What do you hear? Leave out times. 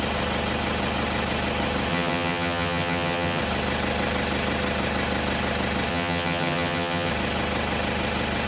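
Vehicle engine idling steadily, an even low hum with a faint high steady tone over it.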